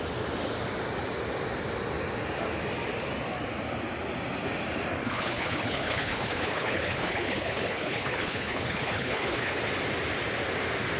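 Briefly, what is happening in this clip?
Floodwater rushing in a fast, steady torrent.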